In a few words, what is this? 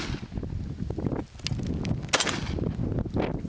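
rifle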